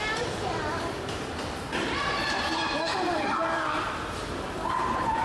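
Indistinct people's voices chattering, growing louder about one and a half seconds in, with a higher drawn-out voice near the end.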